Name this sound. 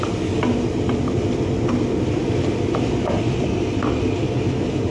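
spatula on pot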